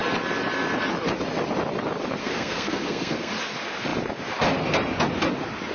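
Outboard motor driving a small boat at speed, with wind buffeting the microphone and water rushing past the hull. A few sharp knocks come about four seconds in.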